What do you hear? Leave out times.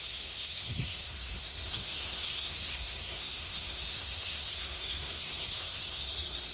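Water spraying steadily from a garden hose spray nozzle onto a freshly dug clump of ginger roots, washing the soil off them: an even, unbroken hiss.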